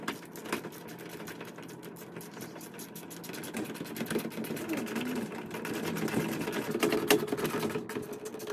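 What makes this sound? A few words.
cordless drill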